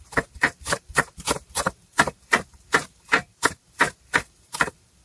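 Chef's knife slicing Korean zucchini into matchsticks on a wooden cutting board: a steady run of about fifteen strokes, roughly three a second, each blade knocking through onto the board, then a short pause and one more stroke near the end.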